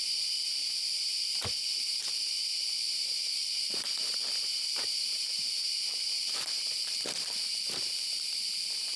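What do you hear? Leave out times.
Steady high-pitched chorus of forest insects, with scattered sharp snaps and knocks from footsteps in leaf litter.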